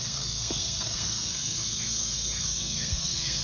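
Steady high-pitched insect buzzing, with four short falling bird notes about two to three and a half seconds in.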